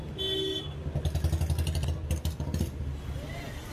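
Street traffic: a motor vehicle engine, most like a motorcycle, running close by with a low rumble that swells and pulses for about two seconds in the middle, then eases back.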